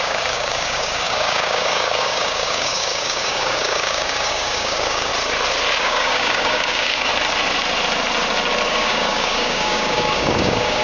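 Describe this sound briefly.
Air ambulance helicopter, a light twin-turbine type with a shrouded fenestron tail rotor, lifting off close by and climbing away.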